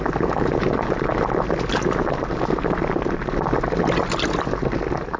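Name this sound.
boiling water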